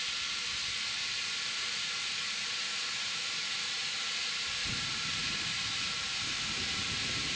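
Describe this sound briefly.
Steady loud hiss of compressed air rushing into a 20.8R38 Firestone tractor inner tube being inflated.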